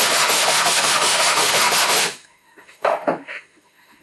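Small hand wire brush scrubbed rapidly back and forth across a bare aluminum body panel, cleaning off oxide just before stud welding. The scrubbing stops about two seconds in, and a single short knock follows about a second later.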